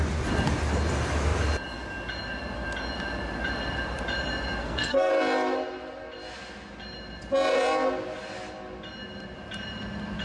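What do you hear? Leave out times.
A freight train rolling past, a steady rumble and clatter of wheels and cars.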